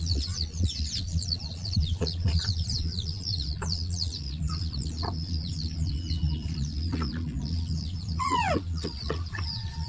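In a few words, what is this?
monkey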